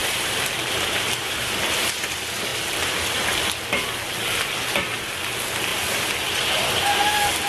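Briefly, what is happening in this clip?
Curly green chillies sizzling as they fry in hot oil in a wok, half-cooked.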